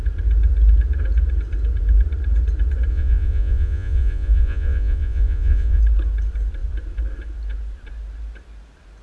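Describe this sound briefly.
Wind rumbling on a bicycle-mounted camera's microphone while riding.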